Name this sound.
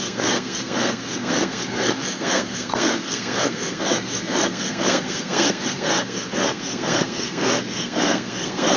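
dog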